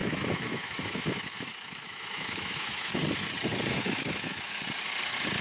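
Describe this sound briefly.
Massey Ferguson 385 tractor's four-cylinder diesel engine running steadily.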